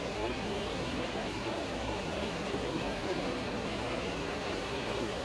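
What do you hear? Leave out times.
Steady rushing wind noise with low, uneven buffeting on the microphone.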